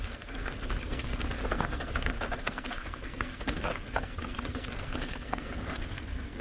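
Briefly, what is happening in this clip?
Mountain bike riding down a rough trail: continuous tyre and trail noise, with frequent knocks and rattles over bumps and wind rumbling on the helmet-camera microphone.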